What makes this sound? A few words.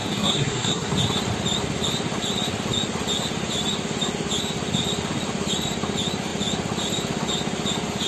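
insect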